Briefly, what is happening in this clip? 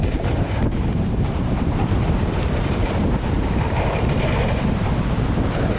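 Steady wind rush buffeting a helmet-mounted camera's microphone while riding a snowscoot down a groomed piste, with the hiss and scrape of the scoot's skis over the snow underneath.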